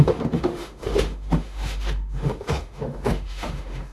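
Cardboard box being pulled open by hand: flaps scraping and rubbing against each other in a series of short, irregular rasps.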